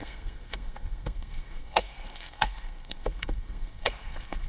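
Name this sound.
hatchet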